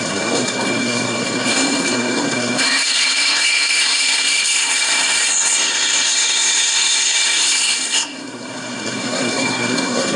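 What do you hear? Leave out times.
Bandsaw converted from wood to metal cutting, running with a steady motor hum while its blade cuts 1/8-inch steel. The cutting is a high hiss that comes in long stretches.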